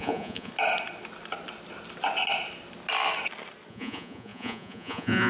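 Knife and fork cutting through crispy breaded chicken on a ceramic plate: a handful of short crunchy scrapes and clicks of steel on china, one with a brief ring. Near the end someone hums a long 'mmm' on tasting it.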